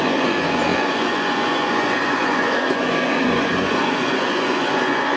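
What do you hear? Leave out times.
1973 Hoover Convertible U4009 upright vacuum running on carpet: a steady rush of air with a high, even whine. Its bearings are dry, which makes it noisy, and the belt is slipping a little, so the owner means to fit a new one.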